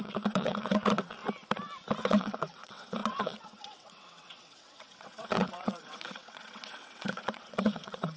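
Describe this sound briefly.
Voices calling out over rushing and splashing water.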